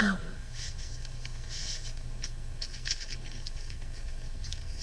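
Light, irregular clicks and rustles of small objects being handled, over a steady low hum, with a brief murmured 'hmm' at the start.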